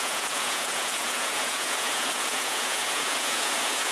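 Heavy downpour of rain: a loud, steady hiss.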